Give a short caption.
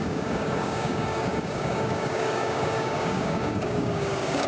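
Heavy diesel logging machinery running at a cable-yarding landing: a steady engine whine that changes pitch a few times, with lower rising and falling engine tones beneath.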